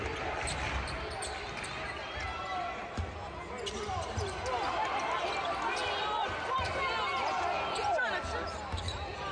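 Basketball game play on a hardwood court: the ball bouncing as it is dribbled, and sneakers squeaking in short chirps that come thick and fast in the second half, over voices in the crowd.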